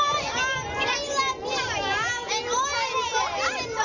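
A group of girls' voices calling out together, high-pitched and overlapping, loud and excited.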